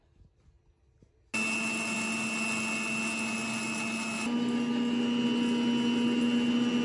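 Electric mixer grinder with a stainless steel jar switched on, its motor running at high speed with a steady whine while grinding spices. About a second in it starts suddenly; a few seconds later the pitch steps up slightly and it gets a little louder, then it cuts off.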